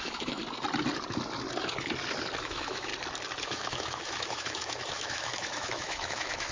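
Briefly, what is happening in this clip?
Water gushing from a yard hydrant's spout into a plastic five-gallon bucket, a steady splashing pour.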